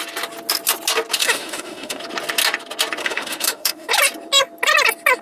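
Light metallic clicks and scrapes from a nut driver taking 5/16 nuts off the top of a washer's sheet-metal front panel. Short squeaks come several times in the last couple of seconds.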